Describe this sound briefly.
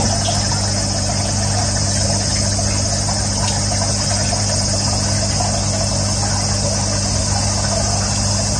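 Aquarium equipment running: a steady low electrical hum under a high hiss.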